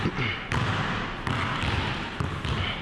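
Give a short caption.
A basketball being dribbled on a hardwood gym floor.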